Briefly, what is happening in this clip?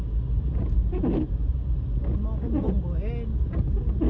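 Inside a car driving on a snow-covered road: a steady low rumble of engine and tyres, with a voice heard over it at times.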